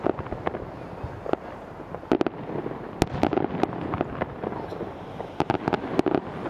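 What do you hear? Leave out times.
Fireworks display: shells bursting with many sharp bangs and crackles in quick succession.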